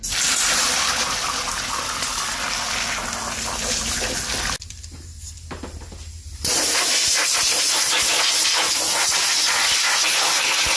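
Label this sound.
sprayer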